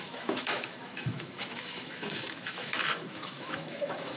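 Handling noise: a few short rustles and light taps as cardboard-loom yarn weavings are handled, the sharpest right at the start, just under a second in and about three seconds in, over a faint room background.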